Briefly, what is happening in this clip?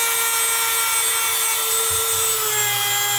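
Dremel rotary tool with a small buffing wheel, polishing a cast-aluminium rocker box coated in metal polish. It spins up to a steady high whine, and the pitch sags a few times as the wheel is pressed into the metal.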